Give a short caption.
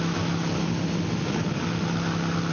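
Harley-Davidson Sportster 883's air-cooled V-twin running through Vance & Hines Short Shots exhaust on a Stage 1 tune, held at a steady highway cruising speed. The exhaust note stays even in pitch and loudness throughout.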